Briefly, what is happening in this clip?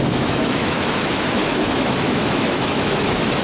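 Steady hiss of heavy rain.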